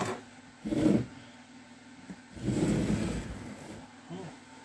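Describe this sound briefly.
A Zündapp KS 600 gearbox casing being handled and turned over on a workbench.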